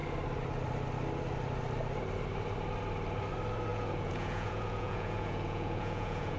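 Ducati Multistrada V4S's 1158 cc V4 engine running steadily at low speed as the bike wades through floodwater, with a constant rush of water and wind noise under it.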